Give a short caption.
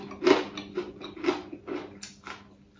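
Close-up crunchy chewing of deep-fried sun-dried fish.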